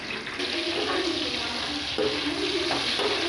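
Onions sizzling in hot oil in a metal pot, a steady crackling hiss. A sharp click comes about halfway through, after which the sizzle is a little louder.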